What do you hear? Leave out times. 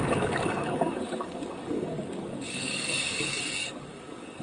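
Scuba diver breathing through a regulator underwater.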